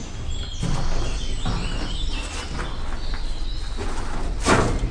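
Small birds chirping and twittering outdoors, with a few faint noises and one sharper, louder burst of noise shortly before the end.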